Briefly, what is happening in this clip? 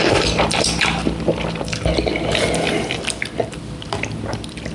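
A person slurping instant cup noodles.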